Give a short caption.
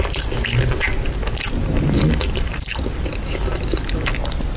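A person chewing and biting fatty braised pork belly close to the microphone: a steady run of wet mouth clicks and smacks.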